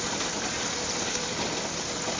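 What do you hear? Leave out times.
Cashews and raisins deep-frying in hot vegetable oil, a steady sizzle, now fried through and being lifted out. A few light clicks of a wire mesh skimmer against the pan.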